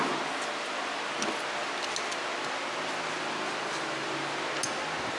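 PVC pipes and fittings of a whirlpool tub's plumbing being handled: one sharp knock near the start, then a few faint clicks, over a steady hiss.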